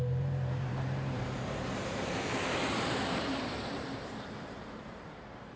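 A city bus passing close by on the road: a low engine drone, then a rushing swell of tyre and engine noise that peaks about three seconds in and fades away.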